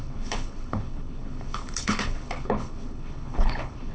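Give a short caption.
Hands opening a sealed box of hockey trading cards: irregular rustling and tearing of cardboard and wrapping.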